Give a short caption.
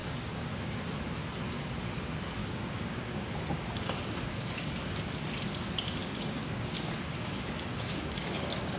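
Tap water running steadily and splashing into a sink.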